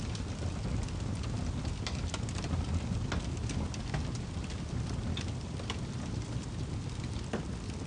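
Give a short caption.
Wood fire crackling, with scattered sharp pops over a steady low rumble of flame.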